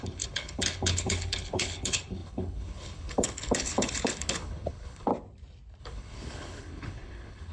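Small metal nuts, bolts and chrome parts being handled and fitted by hand on a motorcycle's front end, making a run of irregular sharp clicks and taps that thin out to faint rubbing about four and a half seconds in.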